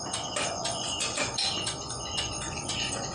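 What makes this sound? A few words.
cricket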